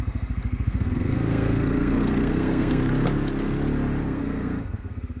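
CF Moto CForce 400 ATV's single-cylinder engine running as the quad drives. The engine note picks up about half a second in, holds steady, then eases off near the end.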